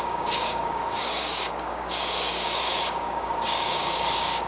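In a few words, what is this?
airbrush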